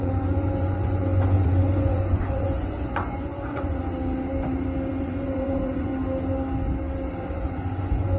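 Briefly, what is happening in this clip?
XCMG XE215C hydraulic excavator working as it digs and swings a bucket of wet clay. Its engine and hydraulics make a steady drone with a constant higher hum, the load rising and easing slowly as the arm works.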